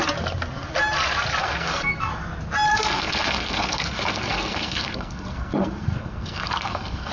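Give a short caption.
Snails tipped from a metal bowl into a steel pot, their shells rattling against the metal.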